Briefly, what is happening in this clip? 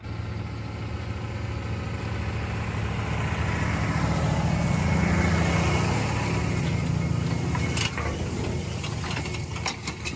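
Claas Axion 850 tractor's six-cylinder diesel engine running steadily under load, pulling a chisel plough through stubble.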